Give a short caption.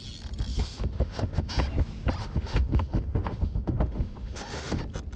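Repeated knocks and rubbing of fishing rods and gear against a plastic sit-on-top kayak, carried through the hull to the kayak-mounted camera, over a low rumble of wind on the microphone.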